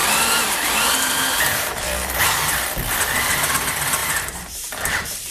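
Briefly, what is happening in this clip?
Power drill with a 1-inch Forstner bit boring a deep hole through a wooden handle.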